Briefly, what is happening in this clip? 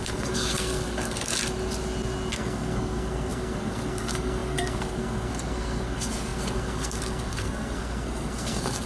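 Food prep at a kitchen counter: scattered clicks and knocks as things are handled around a glass bowl.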